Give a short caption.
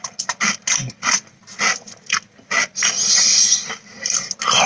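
Close-up chewing of Cinnamon Toast Crunch cereal.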